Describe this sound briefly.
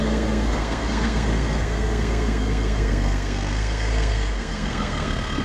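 New Holland B95 backhoe loader's diesel engine running under load as the machine drives with a loaded bucket and pushes dirt.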